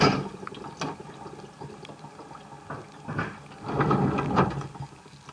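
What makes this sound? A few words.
dishwasher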